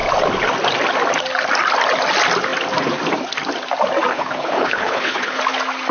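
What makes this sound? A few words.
canoe paddling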